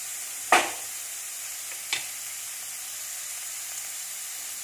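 Chopped vegetables frying in a non-stick kadai over a medium flame, a steady gentle sizzle as they sauté. A sharp knock comes about a second in and a lighter one about two seconds in.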